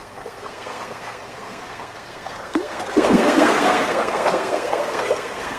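Shallow water lapping and washing over rocks at the shoreline: a low, even wash that swells into a louder splashing rush about three and a half seconds in, then settles.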